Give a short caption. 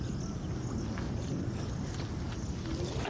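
Steady high-pitched insect buzz over quiet pondside ambience.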